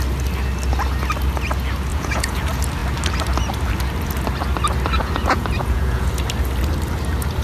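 Mallards making scattered short quacks over a steady low rumble.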